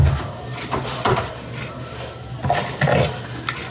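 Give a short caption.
Scattered knocks and clicks of a hairbrush and hand mirror being picked up and handled, four sharper knocks among fainter clicks, over a faint steady low hum.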